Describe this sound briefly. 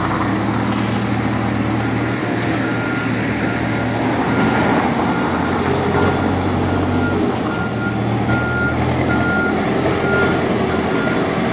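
Bobcat T40180 telehandler's diesel engine running.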